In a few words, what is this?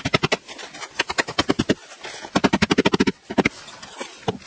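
drill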